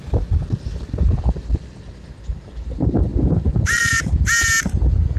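Wind buffeting the microphone with low rumble while riding along, then two short honks of a vehicle horn in quick succession, each about half a second long. The sound cuts off suddenly just after the honks.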